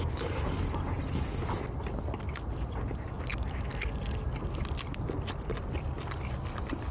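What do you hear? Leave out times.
Eating at the table: chewing and mouth noises with frequent short, sharp clicks of utensils on dishes.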